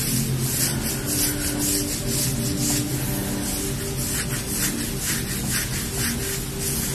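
Fingernails scratching and fingers running through long hair at the scalp: a run of soft, hissy rustling strokes.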